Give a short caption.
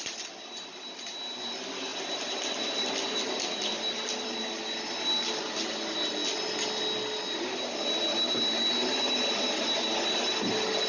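Upright bagless vacuum cleaner running over carpet.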